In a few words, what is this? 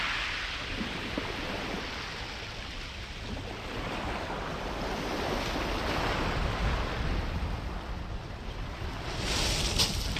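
waves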